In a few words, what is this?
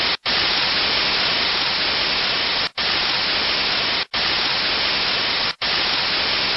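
static noise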